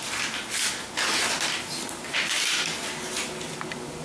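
Paper rustling in several short bursts as sheets or pages are handled, with a few light clicks near the end.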